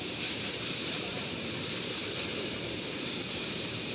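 Freight train of tank wagons rolling past close by: a steady, even noise of steel wheels on the rails.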